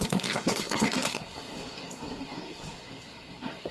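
Bottle of thick protein drink shaken hard: about ten quick sloshing strokes over the first second and a half, then still, with a couple of light clicks of the bottle being handled near the end.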